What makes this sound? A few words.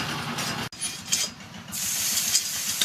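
quenching blade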